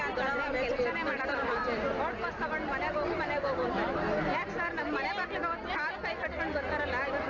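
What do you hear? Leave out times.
Several people talking loudly at once, their voices overlapping in a continuous jumble.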